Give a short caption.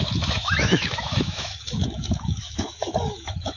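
Feet splashing and sloshing through shallow muddy water in a flooded rice paddy as children run and slide, in quick irregular splashes.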